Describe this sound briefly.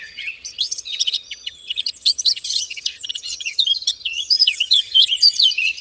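Wild birds chirping and singing over faint background noise.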